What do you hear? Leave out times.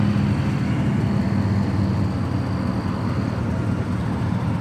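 A 2002 Chevrolet Silverado pickup's engine idling steadily, with no revving.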